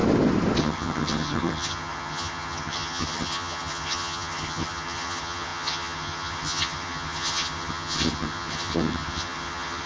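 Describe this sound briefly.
A golf club striking a teed ball.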